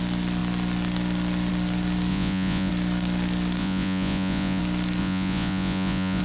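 Steady electrical hum with an even hiss and no other sound: the noise floor of a soundtrack that carries no recorded sound.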